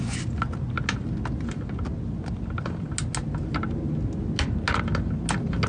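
Torque wrench ratchet clicking on a 15 mm socket while the oil-pan drain bolt is tightened to 18 ft-lb. The clicks come singly and in short runs at uneven intervals, with a denser cluster in the second half.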